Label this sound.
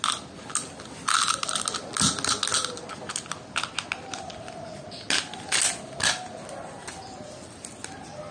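candy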